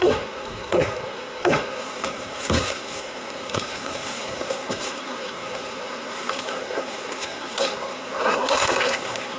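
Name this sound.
tomahawk chopping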